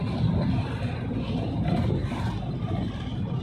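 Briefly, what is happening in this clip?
Pickup truck driving at speed on a highway, its engine and tyre noise heard from inside the cab as a steady rumble.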